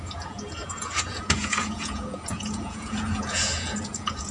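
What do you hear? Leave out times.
Eating rice by hand: fingers squishing and mixing rice and curry on a plate, with chewing and mouth sounds and a few sharp clicks.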